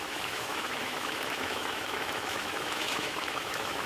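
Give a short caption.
Floured chicken pieces frying in hot oil in a frying pan: a steady sizzle with scattered small crackles.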